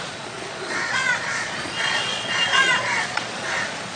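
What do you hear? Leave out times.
Birds calling outdoors.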